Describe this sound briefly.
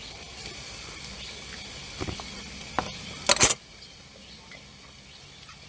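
Marinated beef sizzling steadily on a tabletop dome grill pan (mookata), with scattered clicks and clinks of utensils against the pan and plates.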